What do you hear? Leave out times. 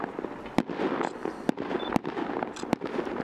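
Aerial fireworks bursting overhead: a continuous stream of sharp bangs and dense crackling with no letup.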